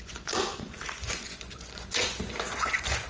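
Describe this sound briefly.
Clear slime full of glitter, sequins and foam beads being squeezed and kneaded by hand: an irregular string of sharp wet pops, clicks and crackles.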